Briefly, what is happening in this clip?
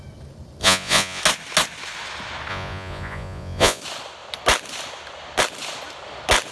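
Handgun shots fired from inside a pickup truck's cab at steel targets: four in quick succession.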